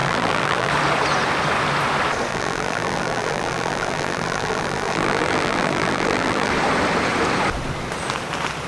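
Small waves lapping and trickling among stones at a lake's edge, a steady watery noise that changes abruptly in character a few times. A few faint clicks near the end.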